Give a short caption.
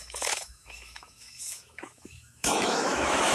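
Hissing as a firework cake's fuse is lit.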